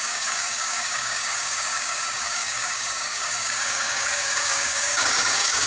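Lego Loop Coaster's motor-driven lift hauling the car up the tower with a faint steady whine. Near the end the car is released at the top and drops, and a burst of plastic clattering and sharp knocks follows.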